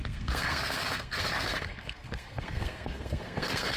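Airsoft guns firing full-auto: three rapid buzzing bursts of about half a second to a second each, two back to back just after the start and one near the end, with running footsteps on grass between them.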